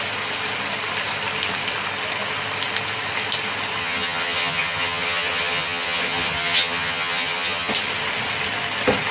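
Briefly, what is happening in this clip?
Breaded pieces of food shallow-frying in hot oil in a skillet.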